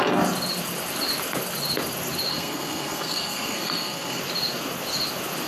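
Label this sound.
ratchet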